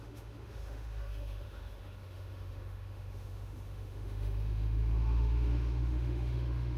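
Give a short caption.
Honeybees buzzing around an open hive, from a defensive colony that keeps attacking the beekeepers.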